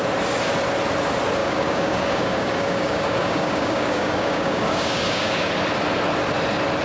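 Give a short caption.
Electric trains standing in a station under a roof.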